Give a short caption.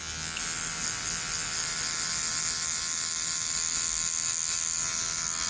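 Cordless hair clipper running with a steady buzz as it cuts hair.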